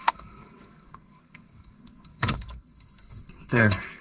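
Small plastic clicks and rattles of a steering-wheel wiring connector being squeezed and worked loose by hand, with a sharp click about a third of a second in and a louder knock about two and a half seconds in.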